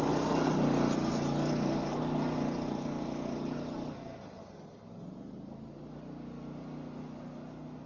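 A golf cart's small gas engine running under load as it climbs a steep hill. It grows fainter about three and a half seconds in as the cart moves away up the slope.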